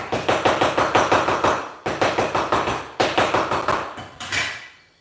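Rapid knife chopping on a wooden cutting board: fast, even strokes about six or seven a second, in three runs with brief pauses between them.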